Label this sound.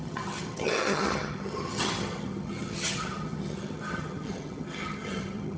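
breathing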